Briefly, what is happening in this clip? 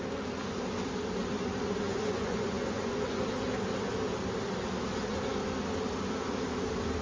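Swarm of honey bees buzzing steadily as it is hived.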